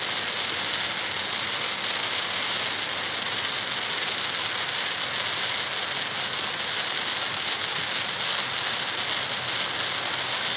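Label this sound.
firework fountain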